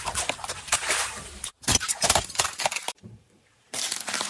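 Car tyre rolling over and crushing objects on the ground: dense crackling and crunching, with sharp loud snaps about two seconds in, a brief lull, then more crunching near the end.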